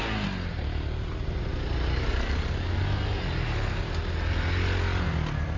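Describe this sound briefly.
Hero Xpulse 200 single-cylinder four-stroke engine running as the bike rides a dirt track.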